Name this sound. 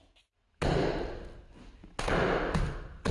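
thump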